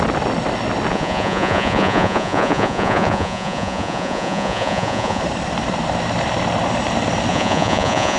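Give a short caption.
Erickson S-64 Air-Crane heavy-lift helicopter running, with the chop of its rotor blades and a high turbine whine, as it lifts off and hovers.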